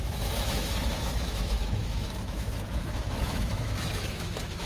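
Heavy rain and gusting wind beating on a car, heard from inside the cabin: a steady rush with a deep rumble underneath.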